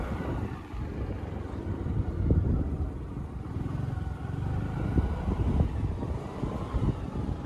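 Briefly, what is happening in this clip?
A two-wheeler riding along, its engine running under a dense low rumble of wind on the microphone, with loudness rising and falling and a few sharp knocks along the way.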